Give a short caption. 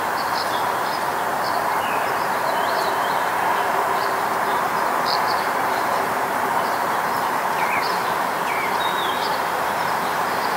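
Summer room ambience: a steady low rumble of background noise with birds outside giving short, high chirps throughout.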